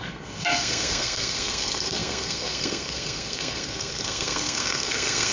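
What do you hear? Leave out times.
Wagyu steaks sizzling on a hot Weber grill plate at about 250 degrees.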